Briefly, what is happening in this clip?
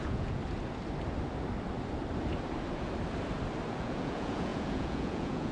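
Surf breaking and washing up a sandy beach, a steady rush of waves, with wind buffeting the microphone.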